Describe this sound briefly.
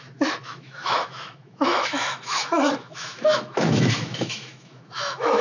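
A person's panting breaths and gasps.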